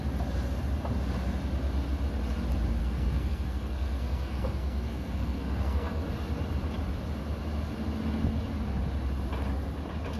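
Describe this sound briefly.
Heavy excavator diesel engines running with a deep, steady rumble.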